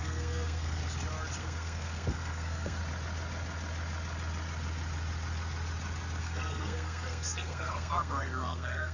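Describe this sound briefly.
A 1950 Dodge Coronet's flathead straight-six idling steadily with the hood open, running smooth.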